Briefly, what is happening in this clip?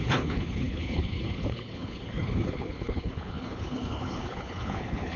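Caterpillar 312 hydraulic excavator's diesel engine running steadily as it digs and loads earth.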